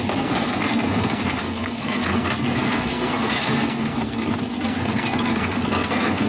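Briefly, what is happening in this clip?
Doosan Solar 500LC-V excavator running under load, its diesel engine giving a steady hum, with a few sharp knocks and scrapes as the bucket works in the rock pile.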